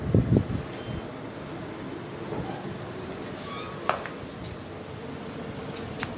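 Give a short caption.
Outdoor street noise: road vehicles running and people talking in the background, with occasional sharp knocks.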